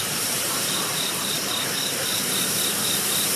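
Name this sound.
cricket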